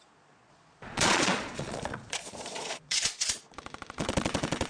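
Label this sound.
gunfire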